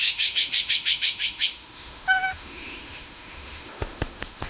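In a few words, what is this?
bird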